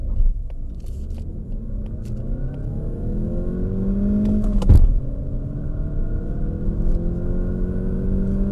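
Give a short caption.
Mazda 3 Skyactiv-X's 180 hp four-cylinder engine heard from inside the cabin, pulling away from standstill and accelerating hard through the gears of its six-speed manual.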